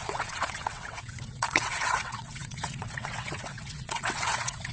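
Water sloshing and splashing in a plastic bucket as a hand swishes a plastic toy through it, washing off the mud, with many small irregular splashes.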